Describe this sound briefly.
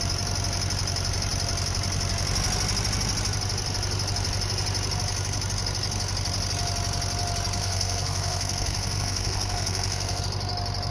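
1964 David Brown tractor engine running steadily at about 1600 rpm while pulling a harrow.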